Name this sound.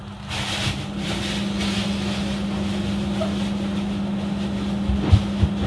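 pots and pans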